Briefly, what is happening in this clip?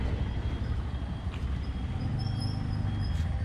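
Steady low rumble of a vehicle engine running.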